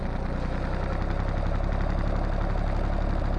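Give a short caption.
Fordson Dexta tractor engine running steadily while driving a rotary slasher through grass.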